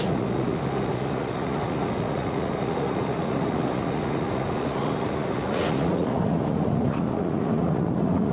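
A city bus's engine idling, heard from inside the cabin, with a short sharp hiss of air just after the start and a longer one about six seconds in, typical of the air brakes. After that the engine picks up as the bus pulls away.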